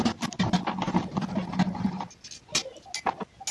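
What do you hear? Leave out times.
Sharp clicks and knocks of a metal wall-mount bracket and its screws being handled and lifted off the plastic back cover of an LED TV.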